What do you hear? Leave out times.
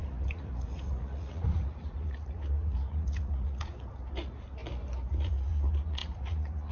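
Close-up chewing and mouth sounds of a person eating rice, dal and curry by hand, with many small wet clicks over a low rumble that comes and goes.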